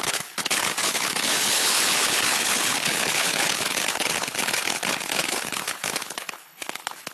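A heap of red firecracker strings going off together: a few sharp bangs at first, then within about a second a dense, unbroken crackle of rapid bangs that thins to scattered single bangs near the end.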